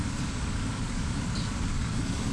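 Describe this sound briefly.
Interior ride noise of a city bus on a wet road: a steady low rumble from the drivetrain and tyres, with a few short sharp clicks and knocks from the cabin.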